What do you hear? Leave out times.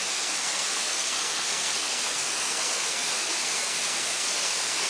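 Waterfall pouring down a rock face.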